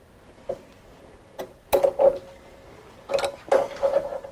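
Metal clicks and clinks as a tap in a drill press chuck is started by hand, with a chuck key at hand: about eight short sharp knocks, a few with a brief ring, most of them in the last second and a half.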